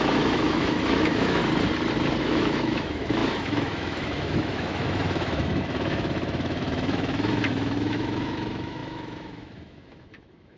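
Bajaj Pulsar 220F's single-cylinder engine running under way on a rough dirt road, with a few brief knocks from the bike over the ruts. The sound fades away over the last couple of seconds.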